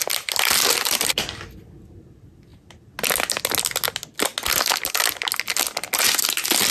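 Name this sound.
candy wrapper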